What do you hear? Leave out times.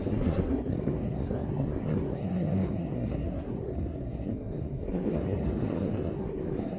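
Strong wind buffeting the microphone in a steady, rumbling rush, with water splashing along the hull of a moving fishing boat on choppy water.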